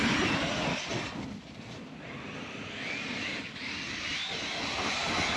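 Traxxas X-Maxx 8S RC monster truck's brushless electric motor whining up and down as it is throttled, with its tyres churning through snow. Loud at first, it fades about one and a half seconds in, then builds again with more rising and falling whines.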